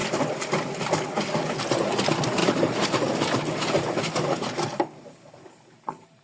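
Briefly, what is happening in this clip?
Brandt 522 top-loading washing machine in its wash cycle: the motor runs and the drum turns wet laundry with water sloshing.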